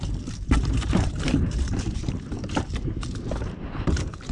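Scattered knocks, clicks and rustling of handling as a small hooked snook is reeled in and brought to the kayak.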